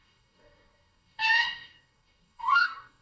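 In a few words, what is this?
parrot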